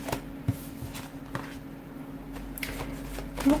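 A deck of tarot cards shuffled by hand: scattered soft flicks and snaps of the cards, with speech starting near the end.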